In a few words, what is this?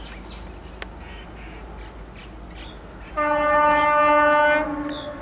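train horn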